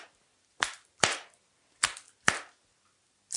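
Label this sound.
massage slaps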